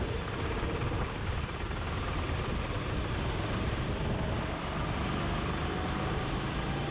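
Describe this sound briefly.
Sodi RT8 rental kart's engine running flat out through a lap, its note rising and falling with the throttle through the bends, under heavy wind buffeting on the onboard camera.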